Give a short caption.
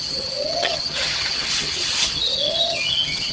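Forest ambience: a steady high-pitched insect drone.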